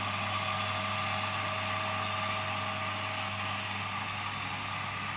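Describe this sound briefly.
LUNAR electric burr coffee grinder running steadily while grinding coffee beans.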